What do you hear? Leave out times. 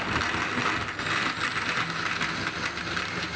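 Electric countertop blender switched on abruptly, its motor running at full speed as it chops ice and fresh strawberries in milk.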